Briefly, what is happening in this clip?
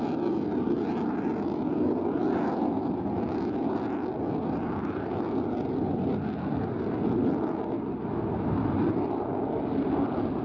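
Jet noise from a Lockheed Martin F-35B Lightning's single Pratt & Whitney F135 turbofan in flight.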